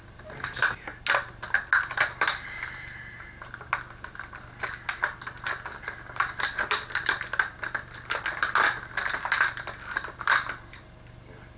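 Clear plastic packaging tray of an action figure crackling and clicking in irregular clusters as the figure is worked free of it.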